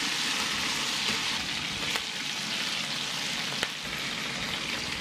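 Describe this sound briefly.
Chicken thigh pieces frying in oil in a stainless steel pan, sizzling steadily.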